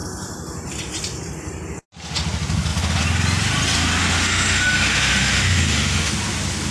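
John Deere tractor's diesel engine running steadily at idle. The sound drops out completely for a moment about one and a half seconds in, then comes back louder.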